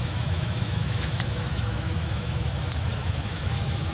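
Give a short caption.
Outdoor ambience: a steady high-pitched insect drone over a low rumble.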